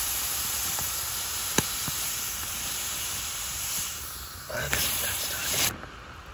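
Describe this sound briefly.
A red-hot rock plunged into water in a cactus-pad container, hissing and sizzling as it boils the water.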